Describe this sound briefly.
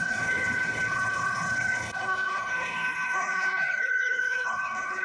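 Emergency-vehicle two-tone sirens, more than one sounding at once, alternating between a high and a low note.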